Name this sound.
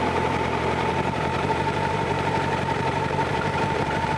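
motorcycle engine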